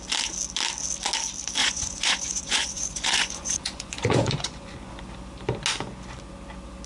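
Hand-twisted pepper grinder grinding peppercorns: crunching clicks at about two a second for some five seconds, then one sharp tap.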